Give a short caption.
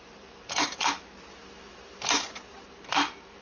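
Sharp plastic clicks from a pull-apart Olaf snowman toy as its head is pushed down and let back up to change his facial expression. The clicks come mostly in quick pairs, about eight presses in all.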